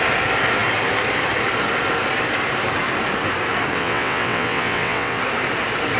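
O scale model diesel locomotive and passenger cars running on the layout's track: a steady rolling noise of wheels and motors, with faint clicks.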